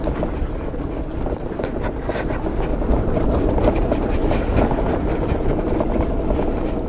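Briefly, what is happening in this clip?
Scooter ridden slowly down a steep, rocky dirt track: tyres crunching over loose stones and the machine rattling over bumps, with scattered sharp ticks.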